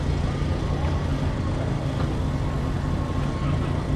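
Car engine running steadily, a constant low hum.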